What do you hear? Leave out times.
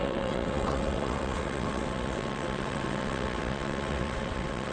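ASV RT40 compact track loader's diesel engine running under load, with the hydraulic Harley power rake's spinning toothed drum grinding and rattling through dry soil, over a steady whine.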